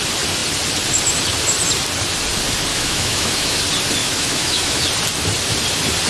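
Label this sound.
rain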